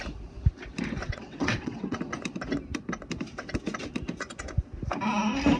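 Fingers tapping and pressing the buttons on an HP OfficeJet printer's control panel, a quick run of small clicks. Near the end a louder, steadier sound lasts about a second.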